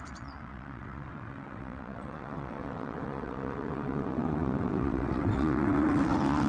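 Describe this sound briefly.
A road vehicle passes by out of sight.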